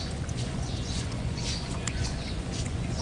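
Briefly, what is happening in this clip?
Steady rain falling, drops pattering and dripping into puddles and on foliage, with birds chirping throughout.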